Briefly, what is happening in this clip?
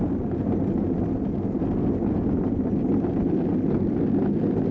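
A gravity-powered downhill kart coasting on asphalt: the steady rumble of its wheels on the pavement and the rattle of the kart, with wind buffeting the microphone.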